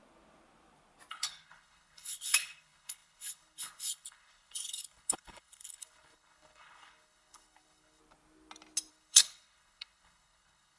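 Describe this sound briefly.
Steel parallels and hand tools clinking and clanking against a steel machine vise as it is set up for drilling.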